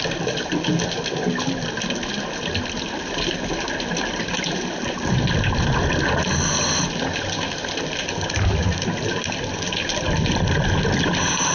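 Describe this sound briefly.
Scuba diver breathing through a regulator, heard underwater.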